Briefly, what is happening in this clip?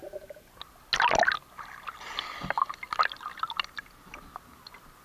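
Water gurgling and bubbling around an action camera as a snorkeler swims underwater and at the surface.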